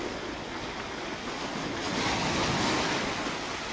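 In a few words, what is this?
surf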